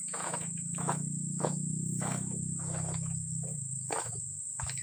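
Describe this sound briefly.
A steady, high-pitched drone of tropical insects, with many short, irregular clicks and knocks as loose oil palm fruit is gathered by hand.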